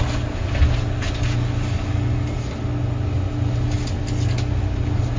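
Scattered light clicks and rustles of hands rummaging through a waste bin for a discarded rubber drive belt, over a steady low background hum.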